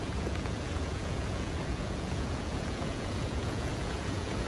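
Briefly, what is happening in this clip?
Steady rushing noise of heavy rain, with a deep low rumble.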